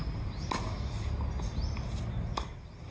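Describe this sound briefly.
Tennis balls struck by rackets in a rally.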